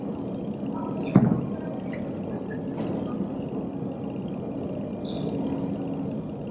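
Steady background traffic hum of a busy street and station entrance, with one sharp knock about a second in.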